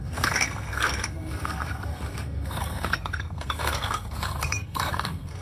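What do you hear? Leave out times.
Fired terracotta tea cups clinking and scraping against one another as they are scooped by hand out of a bed of ash and stacked.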